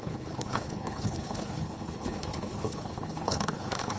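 Pontoon boat's Mercury 60 EFI Bigfoot four-stroke outboard running at a steady speed while under way, with faint scattered clicks over the hum.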